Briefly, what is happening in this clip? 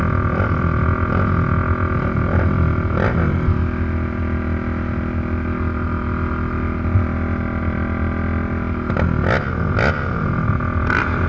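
Race quad engines, among them a Honda TRX450R's single-cylinder four-stroke, idling together.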